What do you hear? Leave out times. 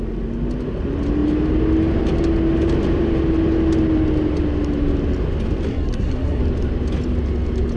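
Off-road vehicle driving on a rough dirt track, with a steady low rumble. Its engine pitch rises and falls several times as it speeds up and slows, and scattered clicks and rattles come through.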